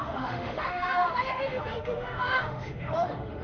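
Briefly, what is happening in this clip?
Crowd chatter: many people talking and calling out over one another, no single voice clear.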